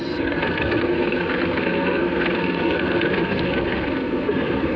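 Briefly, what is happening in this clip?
Steady riding noise of a bicycle on a paved path, picked up close by: a constant rumble of tyres and air rush with many light ticks and rattles.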